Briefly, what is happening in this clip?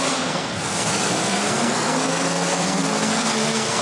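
Several demolition derby cars' engines revving hard at once, their pitches repeatedly rising and falling and overlapping.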